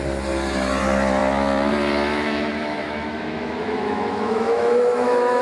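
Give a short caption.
Race motorcycle engines at high revs passing at racing speed.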